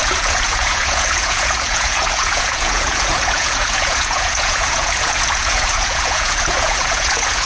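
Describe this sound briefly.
Small stream running steadily over a low ledge in its bed, the water splashing where it breaks white, a continuous rushing sound.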